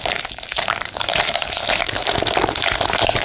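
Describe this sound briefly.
Wire whisk beating a cream cheese batter in a glass bowl: rapid, continuous scraping and clicking of the wires against the glass.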